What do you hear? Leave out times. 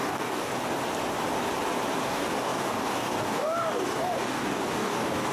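Surf washing onto a sandy beach: a steady rush of small breaking waves and foam.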